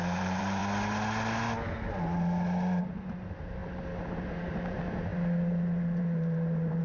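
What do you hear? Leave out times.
Honda Civic Type R FK8's 2.0-litre turbocharged four-cylinder pulling hard through the gears, its pitch climbing in each gear and dropping briefly at every upshift.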